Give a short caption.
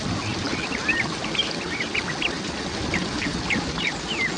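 Steady rush of falling water from a waterfall, with birds calling over it throughout in quick series of short, repeated notes.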